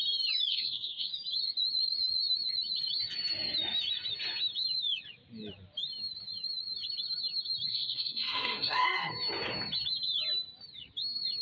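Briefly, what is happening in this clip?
Continuous high, rapid chirping and twittering of birds.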